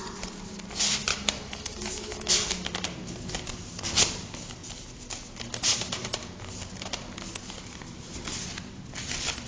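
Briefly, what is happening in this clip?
Folded origami paper rustling and crackling as the units of a transforming eight-point paper ninja star are slid open into a ring. The sound comes in irregular rustles with several sharper crackles.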